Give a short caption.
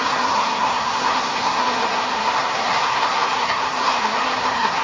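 CNC beam drilling machine drilling holes in a steel beam: a steady mechanical whine of spindles and cutting, with a few held pitches that drift slightly.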